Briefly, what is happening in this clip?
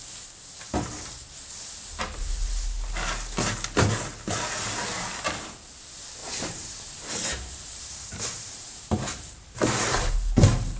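Hands sweeping and spreading sprouted green malt across a wooden drying bed.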